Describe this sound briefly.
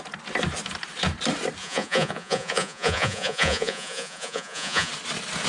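Paper towels rustling and crinkling, with many irregular clicks and knocks, as they are packed around a car engine's oil filter housing.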